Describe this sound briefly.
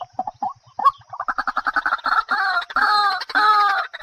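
Fowl calling.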